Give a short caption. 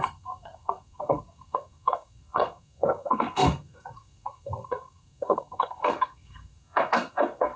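Hand screwdriver tightening the mounting screws of a plastic ceiling lampholder into a plastic electrical box: irregular clicks, scrapes and small knocks as the screws turn and the fixture is handled.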